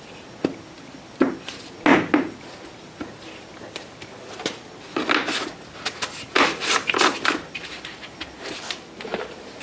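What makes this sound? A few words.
paint cup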